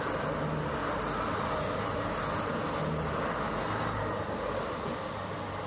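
Irish Rail diesel multiple unit passing close at speed: a loud, steady rumble of wheels on rail, with the low hum of its diesel engines.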